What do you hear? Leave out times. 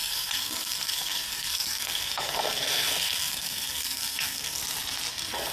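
Salmon fillets sizzling on the hot flat plate of a Weber Baby Q gas barbecue, with a few sharp clicks of metal tongs.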